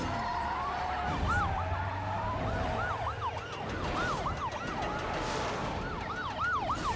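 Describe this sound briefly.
Police car sirens yelping and wailing over car engines in a chase.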